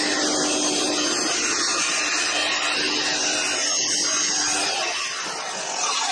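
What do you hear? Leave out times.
Sliding compound mitre saw running, its motor whining steadily as the blade is pulled down through a strip of wood.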